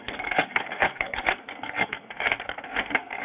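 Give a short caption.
Sewer inspection camera being pushed along a drain pipe on its push cable: a loud, dense, continuous rattling and scraping that starts abruptly.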